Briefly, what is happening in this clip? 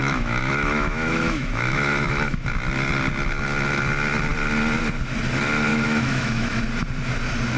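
KTM 525 XC quad's single-cylinder four-stroke engine under way, revving up through the gears and easing off again over and over as it is ridden hard along a dirt track. Short knocks from the rough ground come through here and there.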